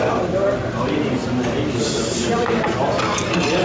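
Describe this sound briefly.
Restaurant dining-room chatter in the background, with scattered sharp clinks of dishes and cutlery.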